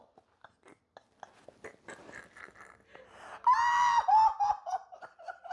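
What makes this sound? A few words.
laughter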